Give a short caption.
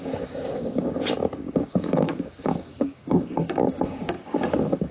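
Paddling a plastic kayak: paddle blades dipping and splashing, with repeated sharp knocks and clatters of the paddle and gear against the hull.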